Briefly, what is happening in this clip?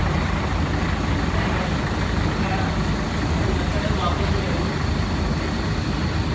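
Steady low drone of a heavy truck's diesel engine idling, with faint voices over it.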